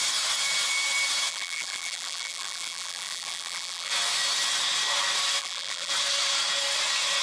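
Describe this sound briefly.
Sawmill band saw ripping lengthwise through a log: a steady, unbroken whine of the running blade over the rasp of the cut.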